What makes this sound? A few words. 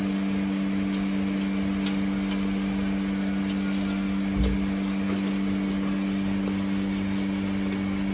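rooster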